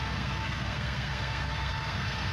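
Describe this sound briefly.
Steady low mechanical rumble with a faint steady hum from a six-axis motion simulator platform, its electric linear actuators driving the cabin through slow movements.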